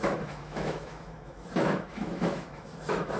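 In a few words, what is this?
sewer camera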